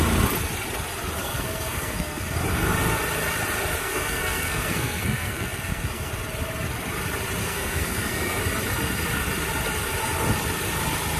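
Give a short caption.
Small motorcycle engine running as it rides along, its note rising and falling with the throttle several times.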